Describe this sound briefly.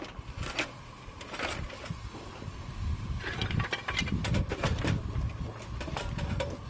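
Small stainless-steel camp stove being handled and set down over a wood fire: scattered light metal clinks and rattles, with knocks of wood sticks being moved about.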